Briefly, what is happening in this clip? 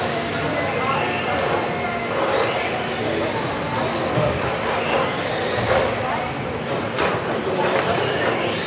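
Electric RC touring cars racing: several small motors whine at high pitch, rising and falling over and over as the cars accelerate and brake around the track. A few sharp knocks stand out.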